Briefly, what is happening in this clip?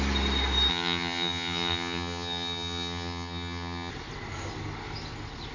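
Box truck manoeuvring.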